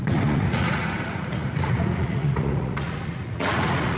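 Inline skate wheels rolling on a wooden sports-hall floor in a steady low rumble, with sharp clacks of hockey sticks striking the ball and the floor several times, echoing in the large hall.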